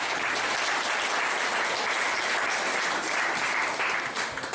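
A roomful of seated guests applauding, a steady dense clapping that tapers off near the end.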